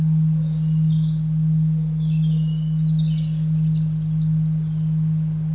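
Low hum note of a scale-model bell, cast in a Portland stone mould, ringing on long after its last strike. It is a single steady tone that swells and fades a little more than once a second, with faint bird chirps over it.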